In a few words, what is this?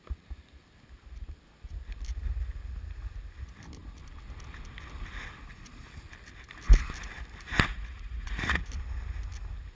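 wind noise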